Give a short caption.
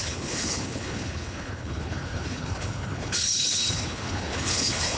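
A train rolling past with a continuous rumble of steel wheels on rail, broken again and again by short high-pitched wheel squeals that come and go.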